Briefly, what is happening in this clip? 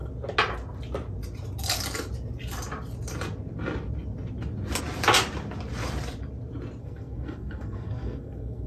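Ruffles potato chips being picked through and crunched while eating, with light clinks of dishes: a string of short crackly bursts.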